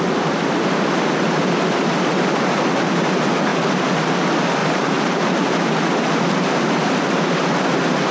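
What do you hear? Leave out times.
Loud, steady rushing of whitewater in a rocky mountain stream, where it pours over small cascades.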